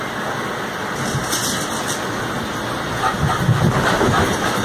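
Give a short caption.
Small dogs romping on a couch.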